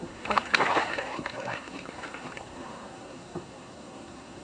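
A small hooked bass splashing at the surface as it is reeled to the kayak's side: a burst of splashing about half a second in, lasting about a second, over choppy water lapping against the hull.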